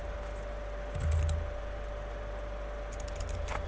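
A few scattered clicks, the sharpest near the end, and a soft low bump about a second in, over a steady electrical hum.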